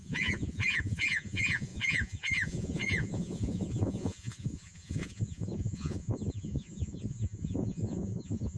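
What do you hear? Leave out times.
Female francolin (teetar) calling.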